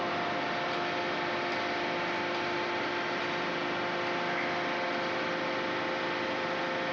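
Steady machinery noise in a forging hall: a constant even rush with a steady hum of several tones on top, without any hammer blows.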